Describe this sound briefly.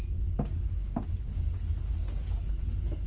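Passenger train running along the track, heard from inside the carriage: a steady low rumble of the wheels and car body.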